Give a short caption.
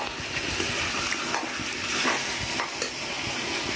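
Chicken pieces frying and sizzling in a steel kadhai, with a metal spoon stirring them and scraping against the pan in short strokes.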